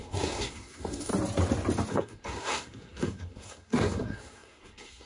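Unpacking noise: a cardboard box being handled and lifted, with plastic wrapping rustling and scraping, and one sharp knock a little over three and a half seconds in, the loudest sound, before it quietens.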